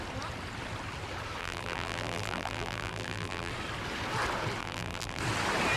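Small waves washing in and running up a sandy beach at the water's edge, a steady rushing wash with a few faint clicks.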